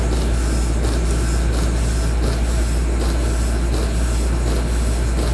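A 5,000 BTU window air conditioner running steadily: a constant low hum with an even haze of fan noise, while it works with a fine water mist drawn over its condenser coils.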